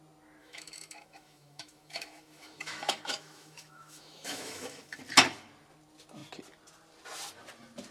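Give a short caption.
Caulking gun squeezing out silicone sealant.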